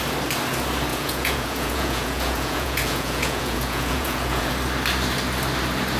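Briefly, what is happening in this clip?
Steady rain falling, with scattered louder drops tapping close by.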